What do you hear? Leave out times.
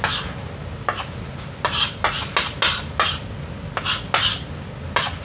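Chalk writing on a chalkboard: faint, irregular short taps and scratches as letters are written stroke by stroke.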